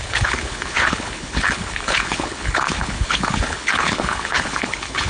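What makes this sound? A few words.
footsteps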